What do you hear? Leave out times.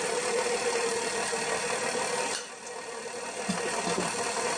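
KitchenAid stand mixer motor running steadily, its flat beater mixing cake batter in a stainless steel bowl.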